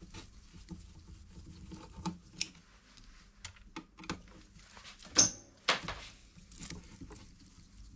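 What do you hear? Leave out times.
Scattered clicks, taps and knocks of a screwdriver and hands working on a turntable's metal chassis as its motor is unscrewed and taken out, with a few louder knocks and scrapes as the deck is handled.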